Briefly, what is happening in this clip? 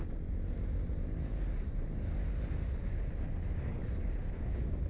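Yamaha Sniper 155 motorcycle riding and speeding up on an open road, its single-cylinder engine under a heavy, steady low wind rumble on the helmet microphone.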